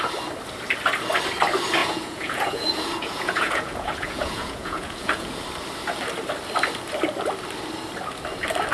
Baltimore, MD, USA - Canton Waterfront
Sittin on the dock of the bay